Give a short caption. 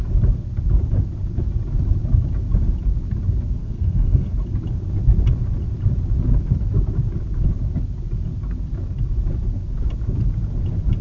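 Low, steady rumble of a car driving, picked up by a dashcam's microphone.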